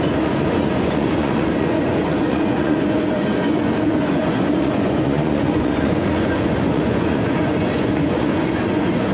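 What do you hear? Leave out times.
Two loaded freight trains passing each other on adjacent tracks: steel flatcars carrying steel coils and covered hoppers rolling by, their steel wheels clattering steadily over the rails. A steady droning tone runs underneath.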